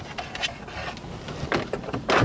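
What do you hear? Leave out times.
Plastic instrument-cluster bezel and gauge panel of a 1973 Opel Manta's dash being handled and pressed into place. A series of light clicks and knocks.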